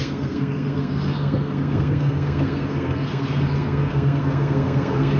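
Bass boat's electric trolling motor humming steadily, with a short hiss at the very start.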